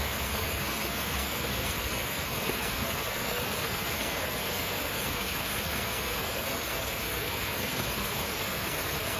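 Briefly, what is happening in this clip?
Small waterfall spilling and splashing over rocks, a steady rushing of falling water.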